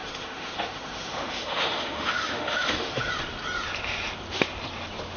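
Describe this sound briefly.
Backyard feeder birds calling.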